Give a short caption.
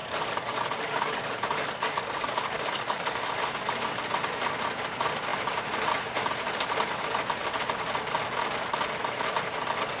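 Heavy rain falling steadily: a dense, even hiss of rainfall with a fast patter of drops striking surfaces.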